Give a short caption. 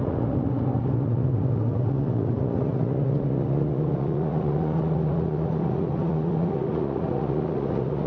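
A Ford Focus ST Mk2's turbocharged 2.5-litre five-cylinder engine heard from inside the cabin under track driving.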